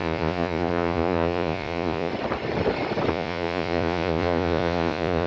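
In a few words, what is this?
cable car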